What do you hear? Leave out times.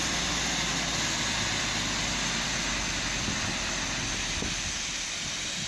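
Diesel engine of a heavy-haulage truck towing a loaded low-loader slowly past.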